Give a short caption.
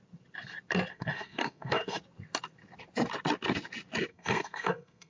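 Irregular scraping, rustling and knocking of kittens brushing their fur against and pawing at a small camera right at its microphone, in short uneven bursts with brief pauses.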